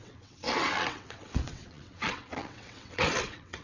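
Zippered fabric shoulder bag for a DJI drone being unzipped and opened: a few short zipping and rustling strokes, with a soft knock about one and a half seconds in.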